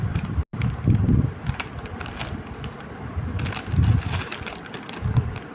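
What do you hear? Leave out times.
Foil-plastic snack packets crinkling and crackling as they are picked up and handled, with dull knocks of handling throughout.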